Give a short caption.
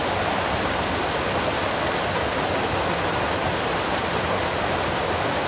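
Steady rushing of a mountain valley stream, an even hiss that starts and cuts off abruptly.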